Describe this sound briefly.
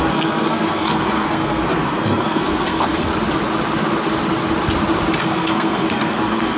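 Eating by hand close to a lapel microphone: scattered small clicks of chewing and mouth sounds, and fingers working rice and fish curry on a steel plate, over a steady low hum and hiss.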